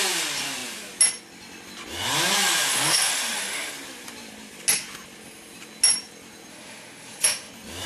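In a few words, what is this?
engine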